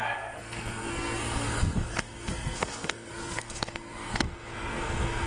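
Single-phase 3-ton Climate Master water source heat pump running in heating mode, its compressor and blower making a steady hum. A few sharp clicks and knocks from handling sound over it, the loudest about four and a half seconds in.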